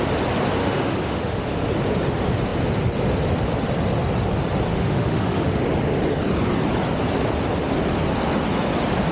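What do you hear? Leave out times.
Loud, steady rushing of fast-flowing water.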